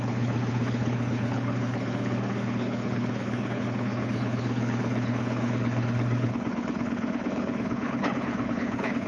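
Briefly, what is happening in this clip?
LG Prime 8.5 kg front-loading washing machine spinning up in its spin cycle with a poorly balanced load: a steady motor hum with a rhythmic drum churn.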